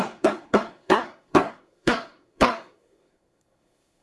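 A drinking glass full of plain flour knocked down repeatedly to tamp and settle the flour: about eight sharp knocks over nearly three seconds, slowing toward the end.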